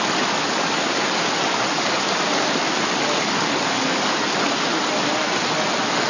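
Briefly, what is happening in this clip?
Shallow river water rushing steadily over its bed.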